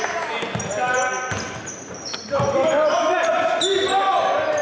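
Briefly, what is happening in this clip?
Basketball game in a large sports hall: a ball bounces repeatedly on the wooden court as players dribble, among continual shouted calls from players and spectators.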